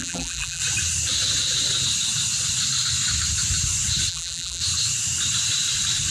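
Night chorus of crickets and other insects: a steady high-pitched hum with patches of rapid trilling that come and go.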